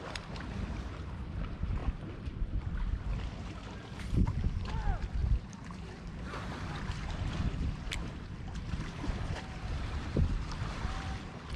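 Wind buffeting the microphone outdoors, a steady low rumble, with a low thump about four and a half seconds in and another near the end, and a couple of light clicks.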